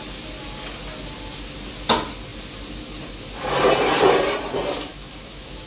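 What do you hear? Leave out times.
Liver and onions sizzling as they fry in a pan, stirred with a wooden spatula that taps and scrapes against the pan now and then.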